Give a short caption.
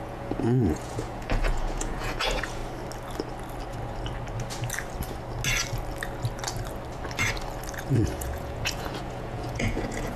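Close-miked mouth sounds of a man chewing food: wet smacking and clicking, with a few short hums that fall in pitch.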